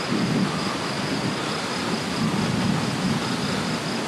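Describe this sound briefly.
Night insects chirping in a steady, high-pitched pulsing trill over a faint hiss.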